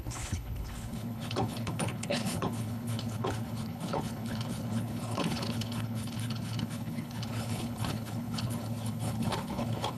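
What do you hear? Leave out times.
Tap cutting a 10 x 0.75 section thread into ebonite, turned by hand a bit at a time.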